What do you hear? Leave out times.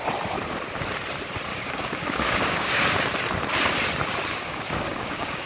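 Express train running across a steel truss bridge, heard from an open carriage door: a steady rush of wheel and rail noise mixed with wind on the microphone, and scattered clacks of the wheels over rail joints.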